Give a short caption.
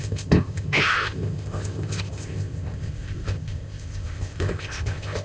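Handling of a vinyl LP package: the plastic outer sleeve crinkling, the cardboard jacket scraping and sliding on a table, and the record's inner sleeve rustling as it is drawn out, in irregular bursts over a steady low hum.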